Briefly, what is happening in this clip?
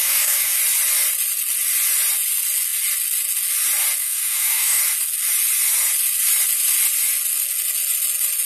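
High-speed air-turbine dental handpiece running with its water spray, its bur grinding the labial surface of a typodont premolar to connect the depth-orientation grooves. A steady, high hissing whine that wavers slightly as the bur bears on the tooth.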